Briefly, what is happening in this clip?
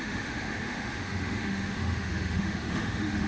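Car wash tunnel dryer blowers, centrifugal fans with electric motors, running with a steady rushing noise.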